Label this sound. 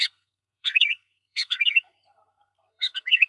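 bulbul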